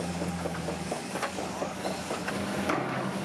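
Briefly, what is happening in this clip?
Hitachi ZX200 excavator's diesel engine running.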